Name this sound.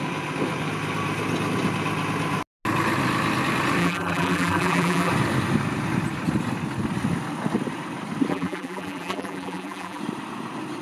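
dump truck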